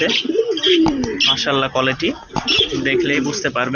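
Domestic pigeons cooing in a cage, several low coos one after another.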